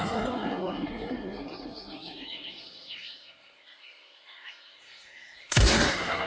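Gunshot about six seconds in, a sharp crack with a long rolling echo, while the echo of an earlier shot fades away in the first few seconds; small birds chirp throughout.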